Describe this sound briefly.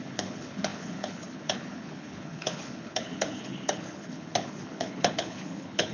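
Irregular light taps and clicks of writing on a board, over a low steady room hum.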